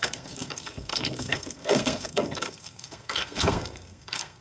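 Keys jangling and a key working in the lock of an old wooden door: a run of small metallic clicks and knocks, with one sharp click about three and a half seconds in.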